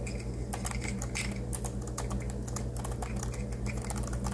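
Irregular light clicks and taps, several a second, over a steady low electrical hum.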